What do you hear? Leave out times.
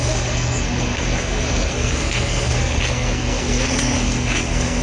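Steady low engine hum.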